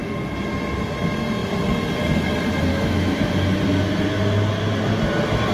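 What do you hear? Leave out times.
ScotRail Class 385 electric multiple unit running past with its wheels rumbling on the rails and a whine that rises steadily in pitch as it gathers speed.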